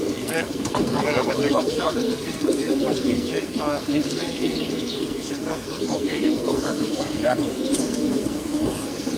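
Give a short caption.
Many racing pigeons cooing together in the crates of a pigeon transport truck, a steady dense murmur of coos, with small birds chirping over it.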